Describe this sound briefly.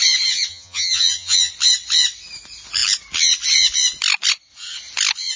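Sun conures squawking: many short, high-pitched calls in quick runs.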